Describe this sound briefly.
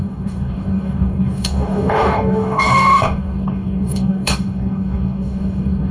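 Kitchen scissors cutting slices of boiled pork on a ceramic plate, with several sharp metallic clicks and clinks of the blades.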